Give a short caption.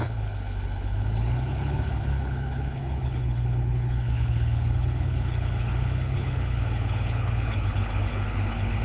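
Heavy diesel engine of earthmoving machinery running steadily with a deep, even hum.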